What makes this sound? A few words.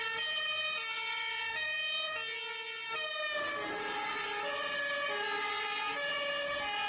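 fire truck siren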